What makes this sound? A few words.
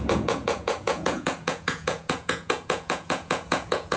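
knocking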